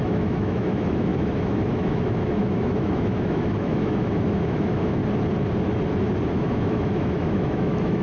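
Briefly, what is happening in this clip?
Boeing 787-8's Rolls-Royce Trent 1000 jet engines running steadily: an even rushing noise with a constant low hum, no change in level.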